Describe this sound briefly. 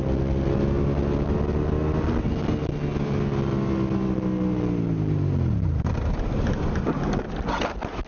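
Suzuki SV650S V-twin engine winding down under hard braking.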